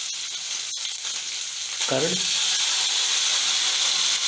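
Capsicum, onion and ginger garlic paste sizzling in hot oil in a kadai, a steady hiss with one sharp click about a second in. About two seconds in, curd is poured into the hot pan and the sizzling gets louder.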